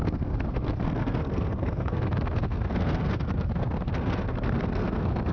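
Wind buffeting the microphone over the running of a Harley-Davidson touring motorcycle's V-twin engine while riding at steady speed.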